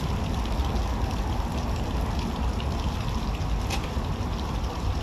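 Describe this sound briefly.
Steady rain falling, an even hiss with scattered faint drop ticks.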